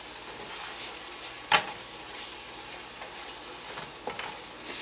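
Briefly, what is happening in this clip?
Asparagus sizzling in garlic sauce in a metal skillet while a spatula stirs and scrapes through it, tapping the pan now and then.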